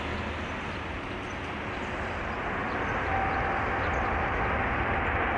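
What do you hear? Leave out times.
Jet-engine noise of a Boeing 777-200LR's two GE90 turbofans as the airliner touches down and rolls out along the runway.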